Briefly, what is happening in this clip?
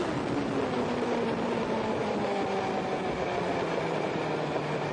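Motorcycle-engined go-kart running hard.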